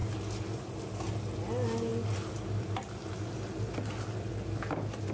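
Sweet and sour sauce boiling and sizzling in a frying pan around two fried whole fish, with a wooden spatula stirring and knocking against the pan a couple of times, over a steady low hum.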